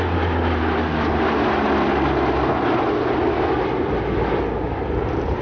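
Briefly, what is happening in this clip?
A Lockheed C-130H Hercules, its four Allison T56 turboprop engines and propellers making a loud, steady drone as it flies past low overhead in a banking turn.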